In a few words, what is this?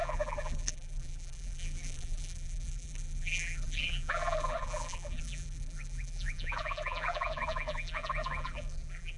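wild turkey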